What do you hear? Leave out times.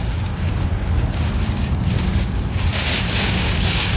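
Hens scratching and pecking through dry fallen leaves.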